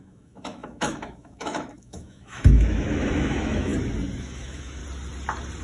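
A few clicks as a sliding glass door and its screen door are unlatched and handled, then a sudden low thump as the door opens about halfway through, followed by a steady low rush of outdoor air and wind on the microphone.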